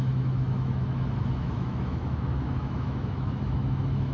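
Steady low mechanical hum with an even background hiss.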